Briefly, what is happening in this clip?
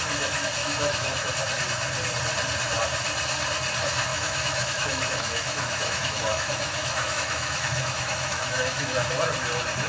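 Steady running noise of a reconstructed Roman water-wheel-powered marble saw, its saw frame driven back and forth just above the marble block and not cutting it. Faint voices can be heard in the background now and then.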